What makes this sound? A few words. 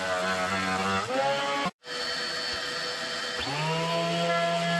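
thickness planer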